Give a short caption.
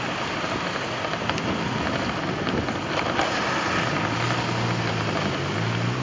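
Steady rushing noise of wind and road while riding a bicycle.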